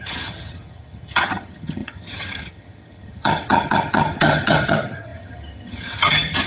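A mallet tapping a freshly laid ceramic floor tile to bed and level it: a quick run of about seven sharp knocks with a short ring, plus a few single knocks and soft scrapes.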